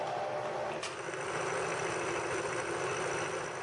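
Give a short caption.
Metalworking machines running.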